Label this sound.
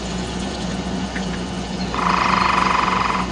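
frog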